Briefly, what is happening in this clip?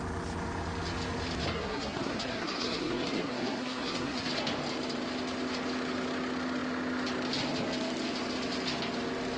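Skid steer running a hydraulic Bigfoot brush cutter through brush and small trees. The engine runs steadily.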